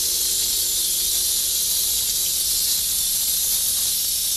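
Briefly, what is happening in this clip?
High-pressure sewer jetter blasting water inside a drain line: a steady high hiss of the jet.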